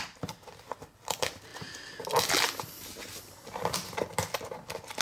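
Hands opening a Funko Mystery Minis cardboard blind box: irregular clicks, tearing and crinkling of the packaging.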